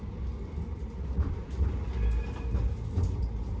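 A tram running on its rails, heard from inside the passenger cabin: a steady low rumble of wheels on track with irregular low thumps. A faint high squeal comes in about two seconds in and lasts under a second.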